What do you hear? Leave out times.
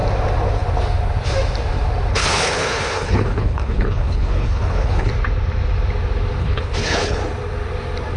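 A heavy-duty tow truck on the road towing a semi tractor: a steady low rumble of engine, tyres and wind on the microphone.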